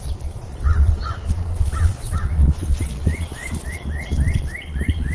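A bird calling: a few short paired chirps, then a quick run of short rising notes, about three or four a second. Low rumbling and bumps sit under it throughout.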